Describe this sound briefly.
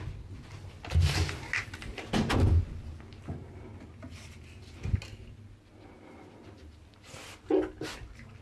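Knocks, thumps and scuffling from a pet red fox moving about in a bathtub.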